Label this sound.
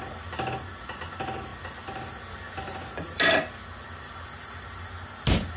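cookware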